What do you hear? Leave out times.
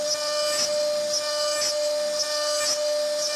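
CNC wood router spindle running with a steady high whine while its bit cuts a pocket into a wooden bed panel.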